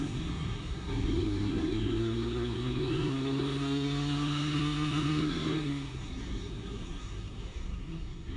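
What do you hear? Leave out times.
Suzuki Raider 150 (Satria FU150) single-cylinder four-stroke engine revving up through the gears.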